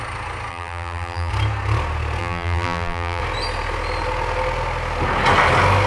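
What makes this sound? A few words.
backhoe loader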